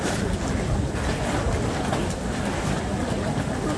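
Wind rumbling on the microphone over a steady outdoor background hiss, with a few faint clicks.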